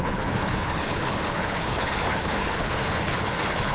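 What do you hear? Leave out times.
Steady road and wind rumble from a car driving alongside the train.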